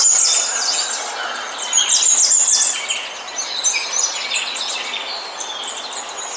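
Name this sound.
bird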